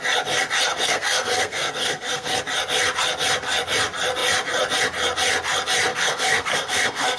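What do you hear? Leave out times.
A hand file rasps across a small metal key clamped in a vise, in rapid repeated strokes. There are two runs of filing.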